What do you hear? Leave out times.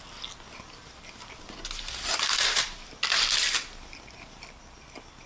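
Close-up chewing of a mouthful of cheese-covered fries.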